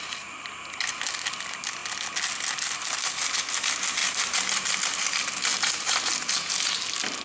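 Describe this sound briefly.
Boiled quail eggshells being cracked and peeled by hand over a glass bowl: a dense, fast crackling in two long stretches, over a faint steady high whine.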